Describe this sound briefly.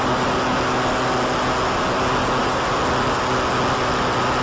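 Electric pusher motor and propeller of a BTE Delta Vortex flying wing running at steady throttle, heard through the onboard microphone under a loud, steady hiss.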